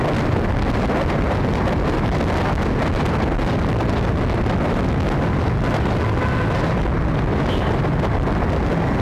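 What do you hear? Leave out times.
Steady wind buffeting on the microphone of a camera riding along a city road, over the rumble of engines and traffic.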